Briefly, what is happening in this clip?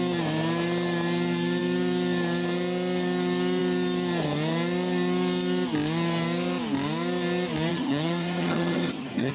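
Two-stroke brushcutter with a nylon-cord head running at high revs.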